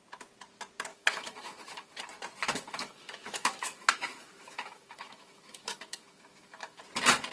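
Small clicks, ticks and rattles of a screwdriver working screws out of a stereo's amplifier circuit board and of the board being handled, with a louder clatter about seven seconds in.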